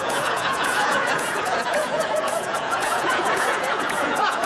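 Studio audience chattering and laughing, a steady mix of many voices.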